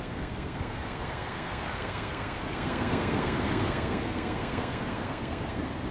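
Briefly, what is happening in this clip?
Ocean waves washing ashore.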